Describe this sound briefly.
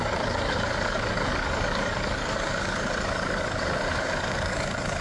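Medevac helicopter coming in to land, its rotor and turbine running steadily and loudly as it hovers and descends.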